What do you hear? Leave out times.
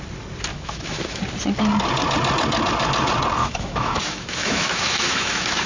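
Brother computerized sewing machine stitching in short runs.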